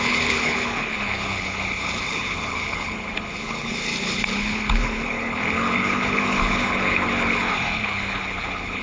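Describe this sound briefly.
Quad (ATV) engine heard from on board as it is ridden over a dirt trail, its pitch repeatedly rising and falling back as the throttle opens and closes.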